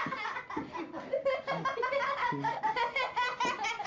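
Human laughter: quick, high-pitched giggling that comes and goes.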